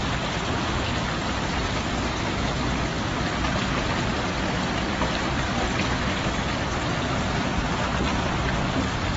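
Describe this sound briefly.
Steady rain falling.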